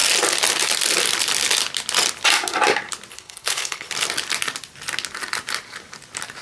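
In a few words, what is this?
plastic bag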